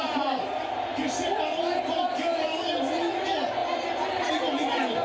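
Chatter of a small group of people talking over one another, several voices at once.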